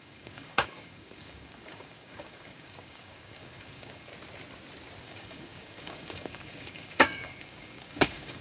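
Machete chopping woody cassava stems: two sharp chops near the start and two more about a second apart near the end.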